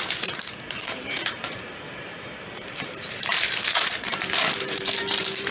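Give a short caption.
Trading card pack wrappers crinkling as packs are opened and cards handled, in two spells of rustling with a short pause between.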